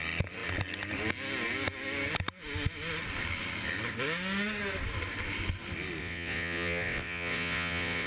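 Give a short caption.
KTM 250SX two-stroke motocross bike's engine under race throttle, revving up and down over and over as the rider shifts and rolls on and off through the track.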